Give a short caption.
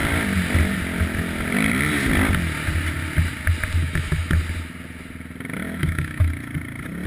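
ATV (quad bike) engine running under way, its pitch rising and falling again and again as the throttle is opened and eased.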